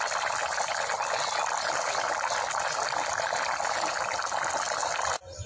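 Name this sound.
boiling curry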